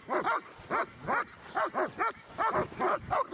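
Dog barking rapidly and without pause, about three short barks a second.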